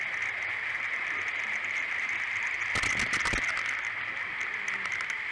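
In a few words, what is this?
water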